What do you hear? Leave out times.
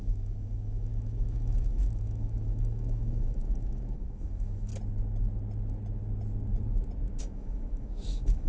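Car heard from inside the cabin: a steady low engine hum while stopped.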